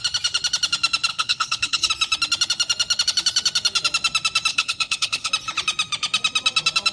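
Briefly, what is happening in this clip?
Oriental dollarbird (tengkek buto) calling in a continuous rapid chatter of fast-repeated harsh notes at a steady, slightly wavering pitch.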